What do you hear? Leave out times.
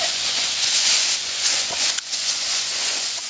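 Footsteps crunching and shuffling through dry fallen leaves, an uneven rustling hiss.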